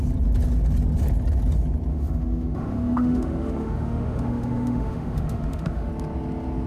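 Kei van's engine running with heavy road and tyre rumble, heard from inside the cabin while driving. About two and a half seconds in, the rumble eases into a steadier engine drone whose pitch drifts up and down.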